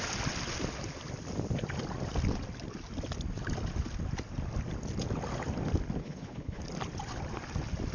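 Wind buffeting the microphone over water splashing and washing against the hull of a sit-on-top sea kayak under way on choppy sea, with scattered small splashes.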